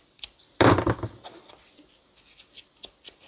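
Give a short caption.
A small hand tool scraping the edge of a plastic model-kit part to clean off its moulding marks.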